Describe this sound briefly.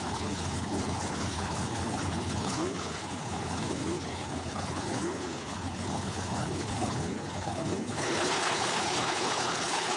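Drag-racing cars' engines at wide-open throttle, launching off the line and running hard down the strip.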